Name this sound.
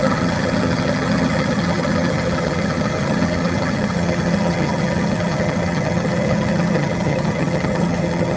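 electric kettle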